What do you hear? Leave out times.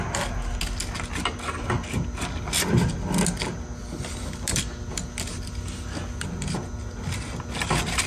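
Scattered small clicks, knocks and rubbing from a car's in-tank fuel pump assembly being worked by gloved hands as its hoses are pried off and it is eased out of the tank opening.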